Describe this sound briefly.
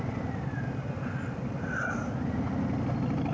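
Harley-Davidson V-twin motorcycle engine running at cruising speed, with road and wind noise.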